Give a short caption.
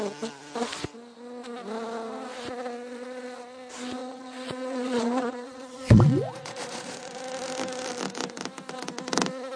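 A fly buzzing, its pitch wavering up and down as it flies about.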